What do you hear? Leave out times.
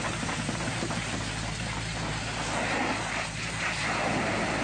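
High-pressure hot-water jet hissing steadily as it sprays the minibus's bodywork, over a steady low machine hum.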